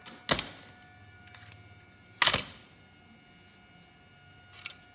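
Circuit boards being handled and set down on a work mat: a sharp knock about half a second in, a louder clatter about two and a half seconds in, and a light tick near the end. A faint steady electrical hum with a thin whine sits underneath.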